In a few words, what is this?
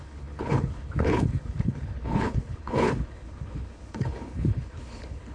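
sewing machine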